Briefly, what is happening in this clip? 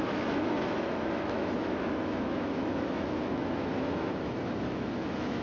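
Steady jet roar of the X-59's single GE F414 turbofan engine as the aircraft flies with its gear down, easing slowly in level.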